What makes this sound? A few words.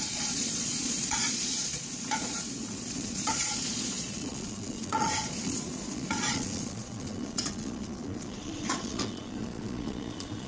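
spatula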